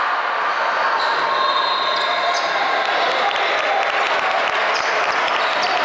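Basketball game in a gym: a basketball bouncing on the court over steady crowd chatter that echoes in the hall.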